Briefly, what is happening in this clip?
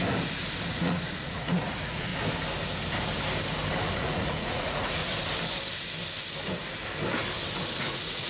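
Pt47 steam locomotive letting off a steady, loud hiss of steam, with a few short knocks scattered through it.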